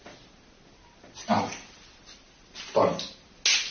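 Two short spoken words, then a single sharp click near the end.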